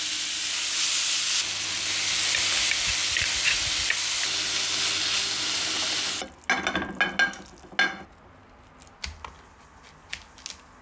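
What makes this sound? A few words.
cooking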